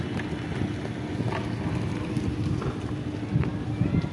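Wind buffeting the microphone outdoors, a dense low rumble with a faint steady hum underneath and a few faint short high ticks.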